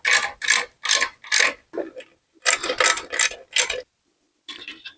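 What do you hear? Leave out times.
Hand socket ratchet clicking in short runs while it drives in the bellhousing-to-engine bolts.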